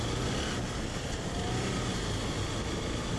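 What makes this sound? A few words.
motorcycle engine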